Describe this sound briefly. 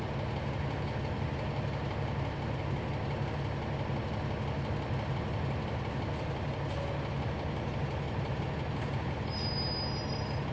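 Cummins ISL9 diesel engine of a 2011 NABI 416.15 transit bus, heard from inside the passenger cabin, running steadily without changing pitch.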